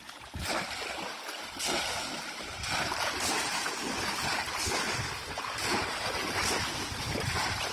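Repeated splashing in shallow water as bamboo polo plunge-basket traps are thrust down into it and men wade through, a sudden splash about once a second over a steady sloshing of stirred water.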